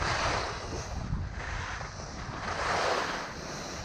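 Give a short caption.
Skis carving turns on firm groomed snow.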